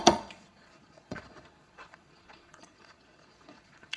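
Plastic squeeze bottle of ranch dressing sputtering as it is squeezed nearly empty: three loud spurts in the first half second. After that there are only faint eating sounds.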